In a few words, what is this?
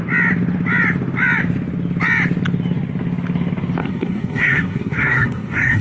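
crow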